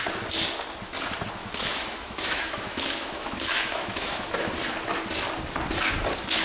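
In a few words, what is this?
footsteps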